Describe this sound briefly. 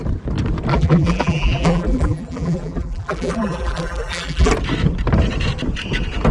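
Scattered knocks and bumps on an aluminium boat's hull and deck as an angler shifts about playing a fish on a bent rod, over a low rumble of wind on the microphone.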